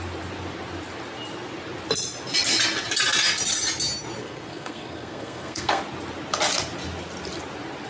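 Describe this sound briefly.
A metal spoon clinking and scraping in a metal pot of soaked sago pearls and water.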